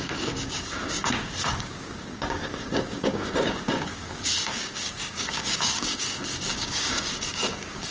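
Cloth wiping the carbon-fibre bottom bracket shell and its drive-side mating surface of a road bike frame in repeated short rubbing strokes, cleaning off dirt and degreaser residue before a bottom bracket is pressed in.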